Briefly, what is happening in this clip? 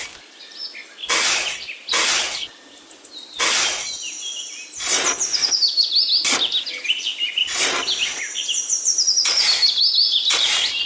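Birds chirping and tweeting steadily.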